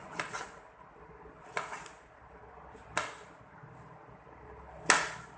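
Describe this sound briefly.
Kitchen knife slicing small eggplants on a wooden cutting board.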